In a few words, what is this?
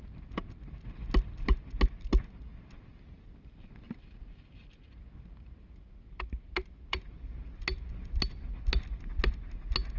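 hammer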